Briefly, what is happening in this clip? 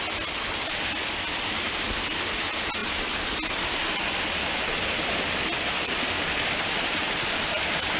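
A small waterfall pouring steadily over rocks into a stream pool.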